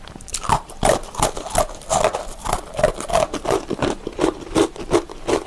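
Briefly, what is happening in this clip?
Close-miked biting and crunching of hard honey wheat braided pretzel sticks.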